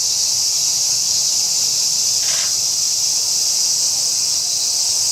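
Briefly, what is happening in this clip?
A steady, unbroken, high-pitched chorus of summer insects. Four faint, short clicks sound over it.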